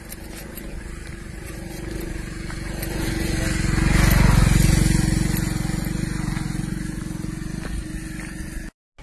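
A motor vehicle passing close by: its noise swells to a peak about halfway through and then fades away, over a steady low hum. The sound cuts out briefly near the end.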